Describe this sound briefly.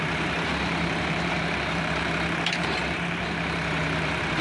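Sonalika DI 745 tractor's diesel engine running steadily and hard under load, hauling a heavily loaded trolley uphill so that its front wheels lift. A few short sharp clanks here and there.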